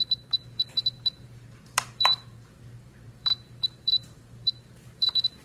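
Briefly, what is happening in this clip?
T-SIX 2.4 GHz six-channel RC transmitter beeping as its buttons and dial are pressed to move through the menus: short high beeps, singly and in quick runs.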